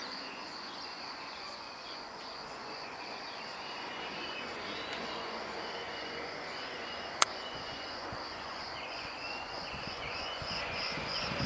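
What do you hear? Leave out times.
Crickets chirping in an even, pulsing trill.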